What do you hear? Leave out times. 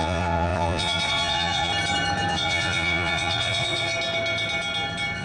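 Bells of WWII-era vintage fire engines ringing rapidly and continuously as the appliances drive past, over the low running of their engines.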